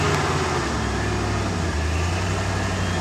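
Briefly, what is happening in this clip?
Off-road 4x4's engine running at low revs as it crawls over a rutted trail.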